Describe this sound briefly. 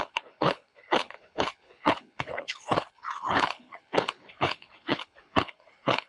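Hard ice being bitten and chewed.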